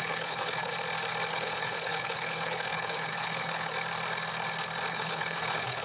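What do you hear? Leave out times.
X2 mini mill converted to CNC, its spindle running steadily as a small bit engraves wood.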